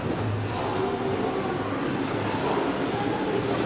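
A KONE MonoSpace machine-room-less traction elevator car in motion: a steady rumble of ride noise inside the car, with a faint low hum.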